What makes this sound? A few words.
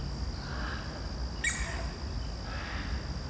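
bird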